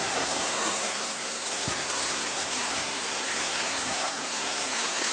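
Steady rush of a swollen river running high and fast after heavy rain.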